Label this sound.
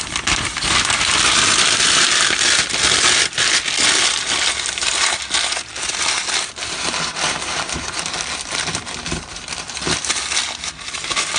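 newspaper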